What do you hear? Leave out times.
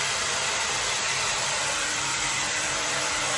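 Handheld electric hair dryer running steadily, blowing a small dog's fur dry after its bath.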